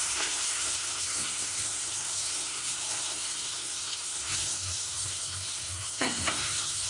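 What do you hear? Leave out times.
Pieces of fish sizzling steadily as they fry in hot mustard and groundnut oil in a pan.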